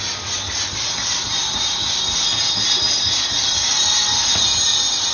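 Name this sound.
balloon pump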